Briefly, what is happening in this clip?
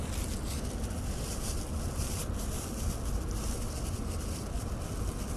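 Wind buffeting the microphone: a steady, heavy rumble.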